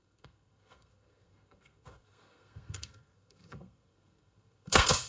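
Pneumatic finish nailer firing once with a sharp crack about four and a half seconds in, driving a finishing nail through a wooden shim; faint clicks from handling the tool come before it.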